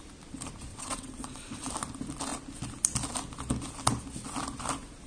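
Plastic pieces of a ShengShou Gigaminx puzzle clicking and clacking softly as its faces are turned by hand, with two sharper clacks about two and a half and three and a half seconds in. The turning seems to catch at times.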